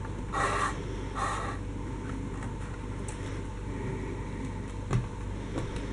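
Elastic cord being pulled through a hole in a kraft cardboard notebook cover and rubbing against the board, with two short rasps in the first two seconds. A few light taps follow as the cover and cord are handled.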